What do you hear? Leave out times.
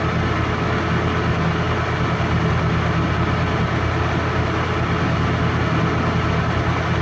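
Steady mechanical whirring and hum from a running home-movie film projector, constant throughout.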